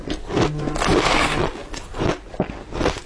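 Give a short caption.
Close-up crunching of frozen shaved ice coated in matcha and milk powder being bitten and chewed.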